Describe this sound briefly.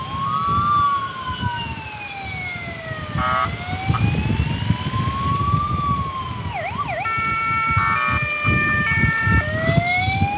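Several emergency-vehicle sirens sounding at once: slow rising-and-falling wails, two-tone alternating blasts and quick yelps overlapping.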